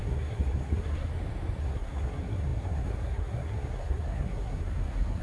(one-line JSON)
{"title": "Cl., Bogotá, Colombia - Los Monjes Park", "date": "2021-05-27 17:30:00", "description": "In this ambience you can hear a neighborhood park in an afternoon in Bogotá, there are a lot of birds chirping, you can hear a someone walking with a wheeled suitcase through asphalt, people talking, dogs barking, and since it is near an avenue you can hear car engines and car horns.", "latitude": "4.68", "longitude": "-74.11", "altitude": "2553", "timezone": "America/Bogota"}